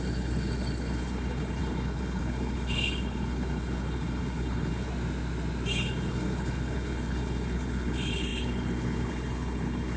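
Yanmar tracked rice combine harvester's diesel engine running at a steady drone. Three short, high-pitched chirps come through it, about three seconds apart.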